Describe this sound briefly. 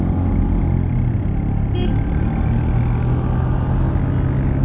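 Bajaj Pulsar N160 motorcycle engine running steadily under way, its pitch shifting a little, with a few short clicks.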